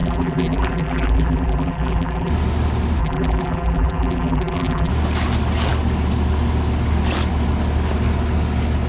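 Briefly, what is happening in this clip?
Steady low mechanical hum of a running motor, with a few brief handling noises.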